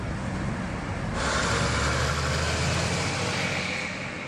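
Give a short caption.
Diesel semi-trucks driving past on a busy road, with steady engine rumble and traffic noise.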